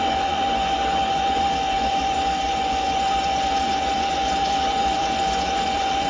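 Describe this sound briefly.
Mini lathe running under load as a parting blade in a spring tool holder cuts into a 1-1/4 inch 1018 steel rod: a steady high whine over an even machining noise. It holds level with no rhythmic chatter, a smooth parting cut.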